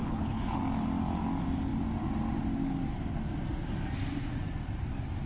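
Motor vehicle engine running amid road noise, its low engine note fading about three seconds in, with a short hiss about four seconds in.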